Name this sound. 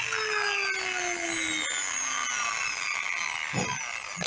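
power drill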